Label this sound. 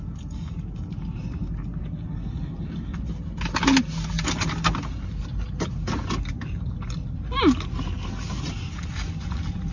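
paper bag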